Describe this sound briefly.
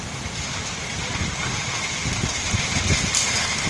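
Heavy rain falling in a steady hiss, with strong gusting wind buffeting the microphone in irregular low rumbles.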